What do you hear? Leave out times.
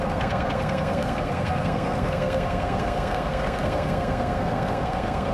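Steady drone of the container ship Hyundai Smart's engines and onboard machinery as it passes close by: a low rumble under a few steady hum tones.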